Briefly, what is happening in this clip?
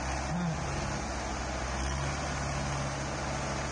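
Tractor engines labouring under heavy load as two tractors pull against each other in a tug-of-war.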